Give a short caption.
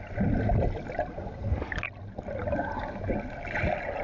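Underwater sound of an underwater hockey game, heard through the camera's waterproof housing: a steady hum with sharp clicks and knocks scattered throughout, from sticks and puck striking the tiled pool floor.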